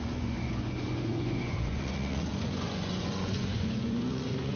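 Nissan GT-R's twin-turbo V6 accelerating away. The engine note climbs, drops once about two seconds in as it shifts up, then climbs again.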